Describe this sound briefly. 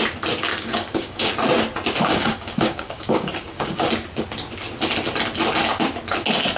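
Hands handling and picking at a taped cardboard box.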